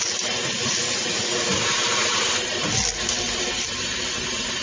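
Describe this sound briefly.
Vacuum cleaner running, its hose sucking up dust and dirt inside an air duct: a steady rushing hiss.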